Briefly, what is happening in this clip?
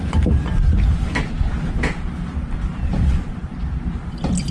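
Cleaning alcohol squirted by syringe through a carburetor's passages, dripping into a ceramic bowl, with scattered light clicks of the syringe and plastic carburetor body being handled.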